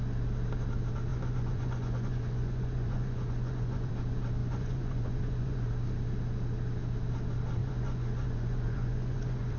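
A steady low hum runs throughout, with faint, intermittent scratching of a white colored pencil shading on toned paper.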